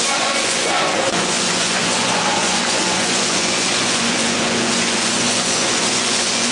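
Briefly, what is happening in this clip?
Pasta packaging line running.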